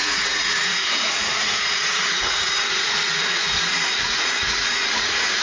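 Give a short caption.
Handheld burnishing machine with a non-woven abrasive drum, finishing a stainless steel tube.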